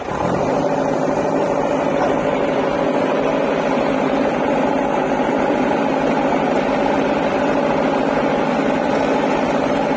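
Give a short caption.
Diesel engines of a backhoe loader and a tractor running steadily.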